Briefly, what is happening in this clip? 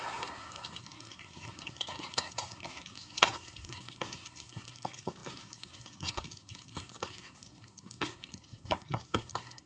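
Wooden spatula stirring and scraping chicken curry in a nonstick pan, with irregular soft knocks against the pan.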